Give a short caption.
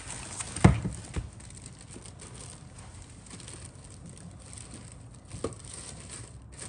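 Thin clear plastic bag crinkling and rustling as hands open it and pull out the paper sheets inside.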